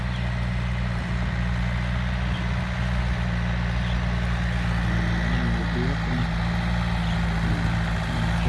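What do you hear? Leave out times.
Yanmar tractor's diesel engine running steadily under load while its rear rotary tiller churns wet soil.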